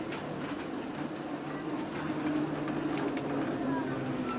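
Vintage tram running, heard from inside the car: a steady low hum and rumble with a sharp click right at the start.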